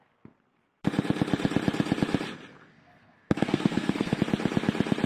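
M240 machine gun (7.62 mm) firing two long bursts of about ten rounds a second, the first about half a second in and the second starting about halfway through, each followed by a short echo.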